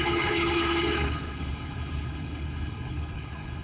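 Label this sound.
train horn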